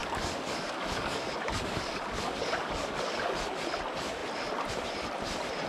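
River water rushing steadily, with wind buffeting the microphone.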